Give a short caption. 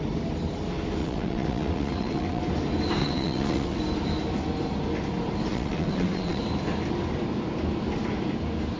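Mercedes-Benz OC500LE city bus heard from inside the passenger cabin.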